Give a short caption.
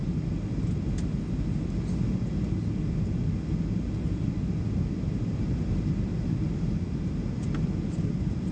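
Steady low rumble of jet engine and airflow noise heard inside the passenger cabin of a Boeing 737 MAX on its approach to land, with a few faint ticks now and then.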